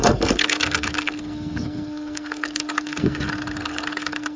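Light metal clicks and scrapes of a nut driver and spanner working small 7 mm nuts and bolts on a metal window hinge, snugging them up. A faint steady hum sits underneath from about half a second in until near the end.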